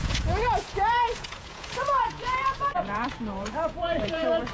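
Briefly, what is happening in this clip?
Several people shouting and calling out encouragement, the voices overlapping and rising and falling in pitch.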